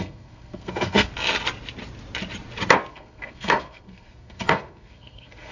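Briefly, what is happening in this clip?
A knife slicing a peeled potato on a plastic cutting board.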